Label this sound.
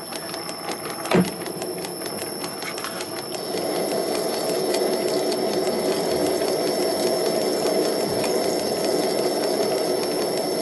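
lathe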